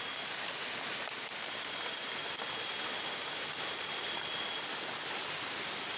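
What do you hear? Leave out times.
Night insects calling in steady high-pitched trills, one of them in repeated pulses, over a steady hiss, with a few scattered sharp clicks.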